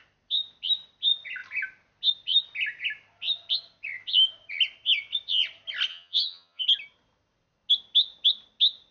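Black-collared starling singing: a fast run of short chirping and whistled notes, a pause of about a second, then five sharp notes in quick succession. Near the end comes a short, lower whistle with even overtones.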